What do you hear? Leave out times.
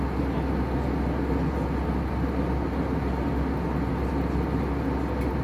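Steady, deep rush of an airliner cruising, heard inside the cabin: engine and airflow noise at an even level throughout.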